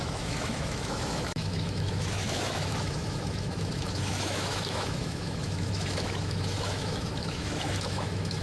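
Water running and trickling through a small sluice box in the river shallows. A steady low hum comes in about one and a half seconds in, and water pours louder around two and a half and four and a half seconds in.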